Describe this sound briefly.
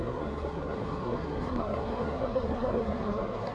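Heavy truck's engine drone and road noise heard inside the cab while cruising on the highway. The engine's tones step to a new pitch a few times.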